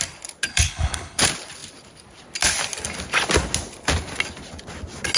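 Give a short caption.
Axe chopping into a standing dead spruce.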